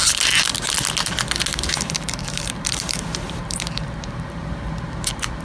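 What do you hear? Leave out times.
A Yu-Gi-Oh! booster pack's foil wrapper being torn open by hand.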